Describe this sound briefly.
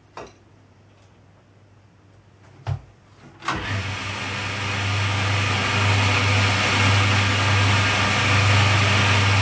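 A few light clicks and knocks.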